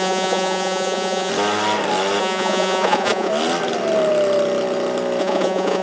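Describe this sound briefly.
Echo leaf blower's small two-stroke engine running, its throttle opened and closed several times so the pitch rises and falls. It seems a little lacking in power, which the owner puts down to gunk left in the cylinder after the fuel gelled and the carburetor was cleaned.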